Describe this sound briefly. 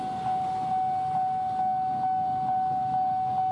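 Railway level-crossing warning bell ringing in steady pulses.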